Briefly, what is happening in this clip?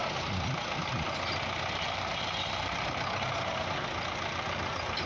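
Belarus 510 tractor's diesel engine running steadily, with a fine, even clatter.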